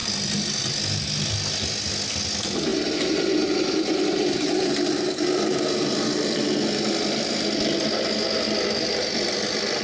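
Bachmann OO-scale Hong Kong tram model running on its track: a small electric motor's steady whirr with a light rattle of the wheels on the rails and occasional clicks. The tone shifts about two and a half seconds in.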